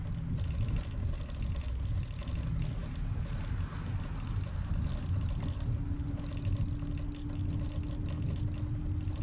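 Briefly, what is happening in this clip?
Volksbus 9-160 diesel engine of a Marcopolo Senior G7 minibus running under way, heard from inside the cabin as a continuous low rumble.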